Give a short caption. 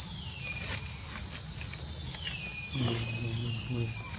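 Loud, steady, high-pitched drone of an insect chorus, unbroken throughout.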